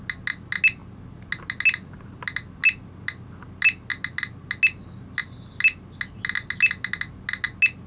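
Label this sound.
Geiger counter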